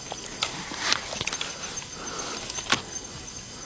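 Scattered sharp clicks and taps, the loudest about a second in and just before three seconds in, over a faint steady high-pitched tone.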